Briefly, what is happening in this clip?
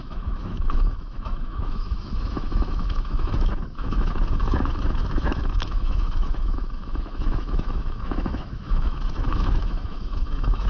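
Riding noise of a Canyon Strive enduro mountain bike descending a dirt bike-park trail: tyres rolling over the ground and the bike rattling, with a few sharp knocks over bumps. Wind buffets the chest-mounted microphone throughout.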